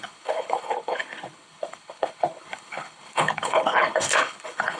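Handling noise as a Commodore serial-bus cable is plugged into an XUM1541 Slim USB adapter board: scattered rustles and light knocks, with a few sharp plastic-and-metal clicks a little past the middle.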